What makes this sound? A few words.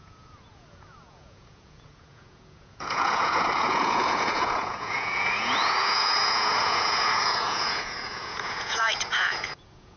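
RC jet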